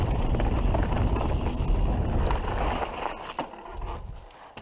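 Canyon Spectral full-suspension mountain bike rolling fast down a dirt trail: tyre noise and rushing wind on the microphone, with many small rattles and clicks from the bike. The noise falls away after about three and a half seconds.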